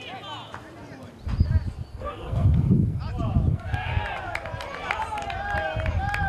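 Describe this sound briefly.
Players shouting and calling to one another across an outdoor football pitch, distant and without clear words.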